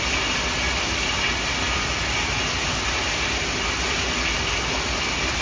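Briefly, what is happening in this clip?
Stone crushing plant running: the cone crusher, vibrating screen and belt conveyors make a steady mechanical din with a low rumble and a constant high whine.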